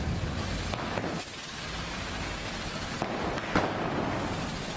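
Hand-held spark-spraying fireworks on poles, carretilles, hissing steadily as they burn, with sharp bangs about a second in and again near four seconds.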